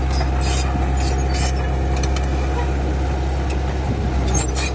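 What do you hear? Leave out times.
Komatsu D31P crawler bulldozer's diesel engine running steadily, with the steel tracks clanking and squealing as it works.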